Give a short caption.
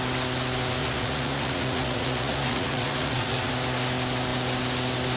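Steady drone of a Cessna 180's six-cylinder engine and propeller in flight, holding one pitch throughout, with air rushing past.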